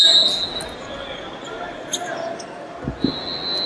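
Referee's whistle blown to restart the wrestling bout: a loud, shrill single-pitch blast right at the start that trails off over a second or two. A couple of dull thumps follow about three seconds in, then another whistle.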